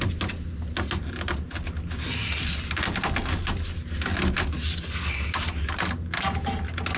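Scattered clicks and knocks of plastic drain pipe and fittings being handled and adjusted during a dry fit, over a steady low hum.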